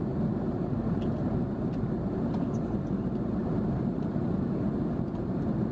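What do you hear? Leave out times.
Steady cabin noise of an Airbus A330-300 in flight: an even, low rush of airflow and engines, with a few faint clicks.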